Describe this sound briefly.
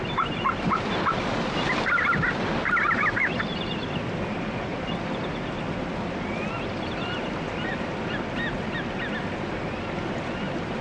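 Bald eagles calling as they squabble over food.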